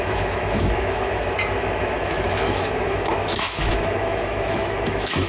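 A few sharp knocks, mostly in the second half, from a chef's knife cutting through carrots onto a plastic cutting board. A steady low hum runs underneath.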